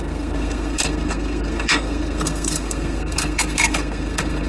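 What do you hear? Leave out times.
Hand crank of a wind-up camper-van dining table being turned to raise the table, giving scattered light clicks and a few sharper knocks.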